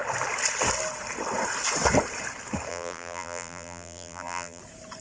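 A child swimming through calm shallow sea, his arm strokes splashing the water irregularly; the splashes are strongest about two seconds in and die down over the last couple of seconds.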